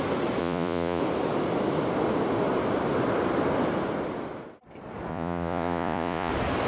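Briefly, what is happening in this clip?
Atlantic surf breaking and washing up the beach, a steady rush of waves.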